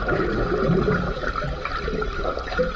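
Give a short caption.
Swimming-pool water heard from below the surface.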